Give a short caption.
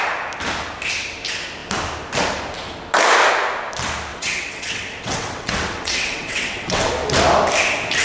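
A group of people doing body percussion: hand claps and chest slaps in a steady rhythm, with a few short vocal sounds mixed in and a couple of louder strikes.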